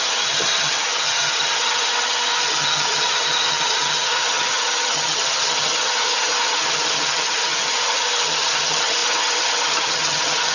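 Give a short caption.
Electric router running at full speed with a steady high-pitched whine while its bit cuts grooves into plywood.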